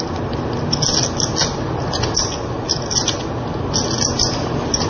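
Poker chips clicking against each other in quick, irregular clusters as a player handles a chip stack.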